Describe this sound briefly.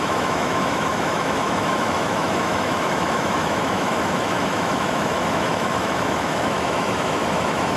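Handheld gas torch burning with a steady hiss as it heats a brass cable nipple for soldering.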